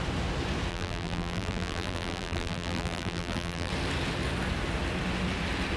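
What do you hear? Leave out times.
HO scale model passenger train running past at close range: a steady rumble of metal wheels rolling on the rails, with a low hum from the locomotive motors.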